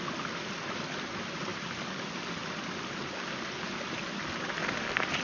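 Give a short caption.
A shallow creek flowing over a low-water ford across a gravel road, a steady rushing of water.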